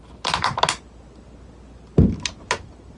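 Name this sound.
scrub brush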